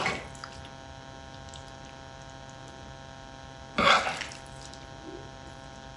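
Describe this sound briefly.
Serving spoon scraping and knocking in a pan as chilli gobi (sauced fried cauliflower) is scooped out into a serving dish.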